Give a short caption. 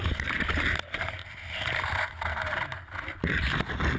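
Trail bike gone down in the scrub: branches and leaves scraping and crackling against the bike-mounted camera, with sharp knocks, and the engine running at low revs underneath.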